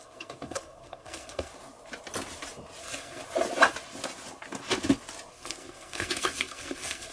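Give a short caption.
A collapsible fabric cat-carrier rucksack on wheels being unfolded and set up by hand: scattered clicks and knocks of its frame and fittings.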